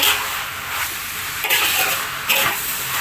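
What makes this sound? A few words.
wok stir-frying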